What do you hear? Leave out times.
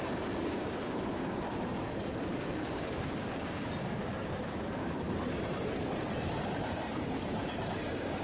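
Freight cars rolling past close by: a steady rumble and clickety-clack of steel wheels over the rail joints.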